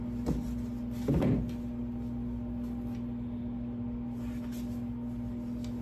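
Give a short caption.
Thin wooden dollhouse kit pieces being handled and set down on a table: a few light knocks and taps.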